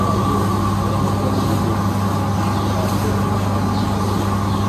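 Steady low hum of a supermarket's refrigeration and ventilation machinery, with a fainter steady whine above it.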